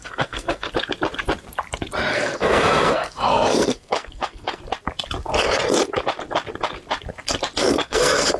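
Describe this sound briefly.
Close-miked mukbang eating: a person chewing and biting food from a spicy hot pot, many quick crunching clicks, with a few longer slurps of noodles in between.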